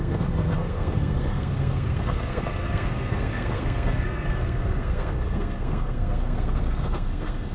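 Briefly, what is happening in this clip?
Double-decker bus driving past at close range, its engine giving a steady low rumble.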